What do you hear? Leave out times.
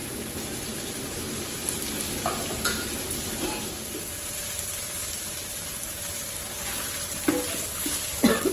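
Pomfret fish pieces sizzling as they shallow-fry in oil in a flat pan.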